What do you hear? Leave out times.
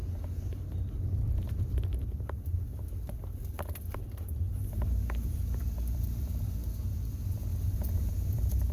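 Steady low rumble of a car driving along a road, engine and road noise, with a few light knocks.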